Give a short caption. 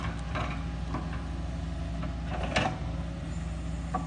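Kobelco SK140HD excavator's diesel engine running steadily under hydraulic load.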